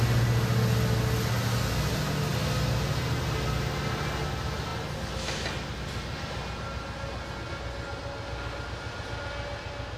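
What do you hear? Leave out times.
Diesel commuter train at a station platform.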